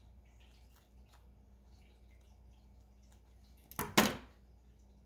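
Scissors cutting a thin paper napkin: faint paper rustles and small snips, then one louder snip-and-crinkle about three and a half seconds in. A short pitched call follows near the end.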